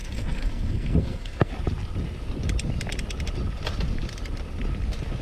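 Wind buffeting the microphone over the rumble and rattle of a mountain bike riding down a rough dirt trail, with a few sharp clicks and knocks from bumps along the way.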